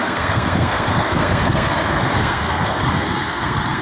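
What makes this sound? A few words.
water outflow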